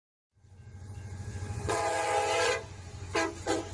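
Diesel locomotive horn: one long blast of close to a second, then two short toots, over a steady low engine rumble that starts abruptly about half a second in.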